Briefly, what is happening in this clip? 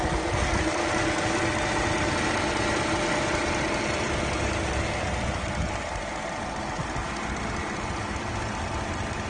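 A 2006 Chrysler 300's 3.5-litre V6 idling steadily, heard close up with the hood open.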